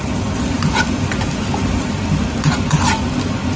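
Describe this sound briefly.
Metal spoon stirring and scraping in a metal wok, with sharp clinks of spoon on pan at irregular intervals.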